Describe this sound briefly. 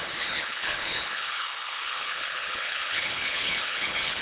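Handheld angle grinder grinding weld burrs off a welded steel hinge bracket: a loud, steady grinding that dips briefly under load.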